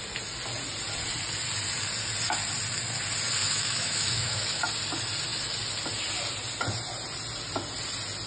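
Mixed vegetables sizzling in butter in a non-stick frying pan as a spatula stirs them. A few light knocks of the spatula against the pan come through, the loudest about two and a half seconds in.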